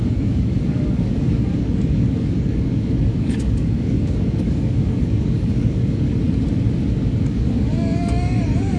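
Steady low roar of an Airbus A320neo's cabin in flight on approach, engine and airflow noise heard from a window seat, with a faint steady hum running through it.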